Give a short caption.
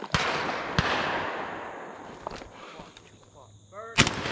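A string of shotgun shots, about six, each with a long rolling echo.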